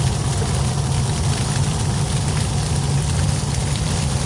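Backpacking gas stove burner running under a stainless steel pot of water for coffee: a steady low rumble with an even hiss that does not change.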